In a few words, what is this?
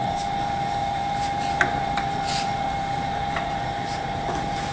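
lathe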